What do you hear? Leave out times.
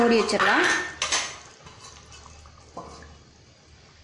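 A steel lid and ladle clinking against an aluminium kadai, between two stretches of a voice.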